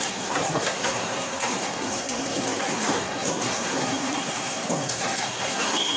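Broken concrete clattering and scraping as a Brokk 180 demolition machine's grapple digs into a rubble pile, with frequent sharp knocks of chunks striking one another. Under it the machine's power unit runs steadily with a constant hum.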